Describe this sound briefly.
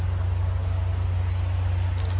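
MBTA commuter rail diesel locomotive approaching with a steady low engine drone, growing louder as it nears and passes.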